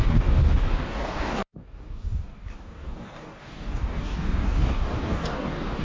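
Wind buffeting the microphone over the wash of the sea against rocks, gusty and rumbling. It cuts out abruptly for an instant about one and a half seconds in, then carries on.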